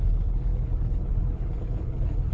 The sound of a small compact car rolling on a bumpy cobblestone road. You can hear some things vibrating and some loose screws. This audio was recorded with a Zoom H5 inside a Susuki Alto in Managua, Nicaragua.
Where did you use it?